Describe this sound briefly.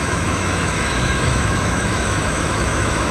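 Distant diesel locomotives at the head of a Norfolk Southern double-stack intermodal freight train approaching: a low engine rumble that slowly grows louder.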